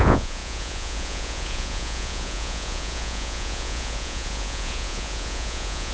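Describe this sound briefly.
Steady hiss over a low hum, with no speech.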